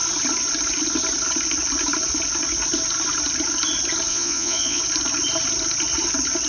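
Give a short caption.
A steady stream of water pouring and splashing into a large ceramic jar.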